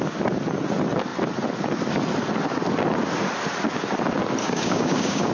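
Wind rushing steadily over the microphone at the window of a moving city bus, mixed with the rumble of the bus and traffic.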